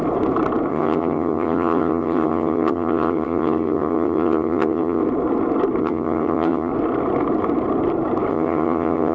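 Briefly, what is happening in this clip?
Steady rumble of travel along a gravel track, with wind and handling noise on a moving camera and faint clicks now and then.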